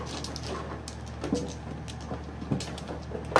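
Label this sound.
mahjong tiles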